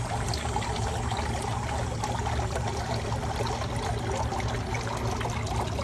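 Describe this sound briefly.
Steady trickle of water from a garden water fountain.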